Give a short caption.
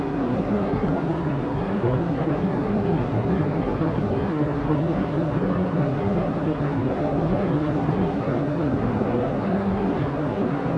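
Steady rushing noise, like surf or wind, with a faint low hum underneath.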